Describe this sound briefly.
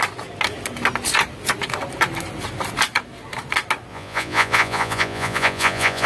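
A thin plastic card scraping, rubbing and clicking against the glass back cover of a Samsung Galaxy A5 (2016) as it is worked around the cover's edge. The clicks and scrapes are small and irregular and come all the way through, mixed with the rustle of handling.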